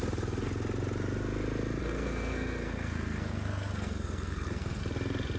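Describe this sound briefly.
Motorcycle engine heard from the rider's seat while riding at town speed, its note rising and falling several times as it pulls away and changes gear, with wind noise on the handlebar camera.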